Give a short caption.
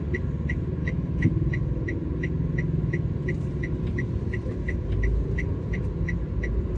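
Car interior in slow stop-and-go traffic.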